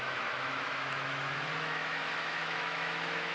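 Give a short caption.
Supercharged 6.2-litre V8 of a Dodge Challenger SRT Hellcat running hard under load on a chassis dynamometer. Its pitch climbs slowly and steadily as the rollers gain speed.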